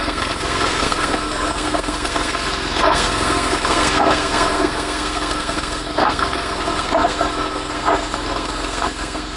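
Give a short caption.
Pressure washer running steadily as its jet cleans a metal road sign.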